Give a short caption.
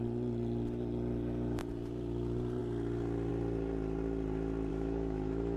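Kawasaki Z900's inline-four engine idling steadily through a newly fitted Mivv Suono Black slip-on exhaust with its dB killer in, just after being started.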